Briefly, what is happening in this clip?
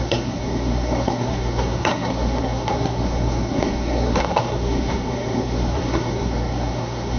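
Hands fitting a printed card sign into the slot of a toy ice cream shop's plastic awning: about six scattered sharp clicks and taps of plastic and card, over a steady low hum.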